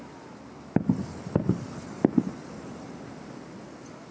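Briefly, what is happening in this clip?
Distant aerial firework shells bursting.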